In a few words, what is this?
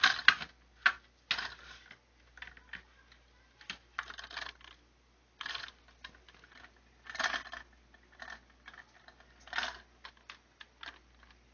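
plastic model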